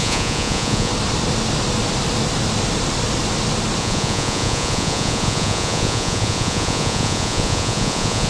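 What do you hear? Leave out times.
Steady rushing noise of an E 94 electric locomotive's machine room under way, with a faint steady hum underneath.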